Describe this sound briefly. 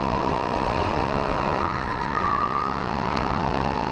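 Racing kart engine heard from on board, running steadily at racing speed with a whine whose pitch dips and rises a little through the corners.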